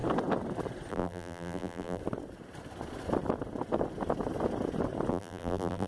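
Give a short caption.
Riding noise from a moving motorcycle: wind buffeting the phone's microphone in uneven gusts, over the motorcycle's running noise.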